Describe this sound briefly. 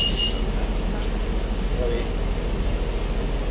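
Inside a city bus: steady engine and road rumble.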